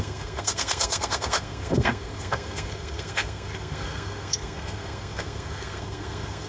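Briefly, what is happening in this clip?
Small metal parts of a freshly painted bench vice clicking and knocking together as they are handled and fitted back together.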